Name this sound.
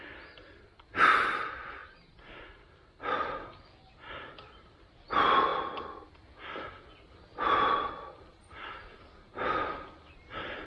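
breathing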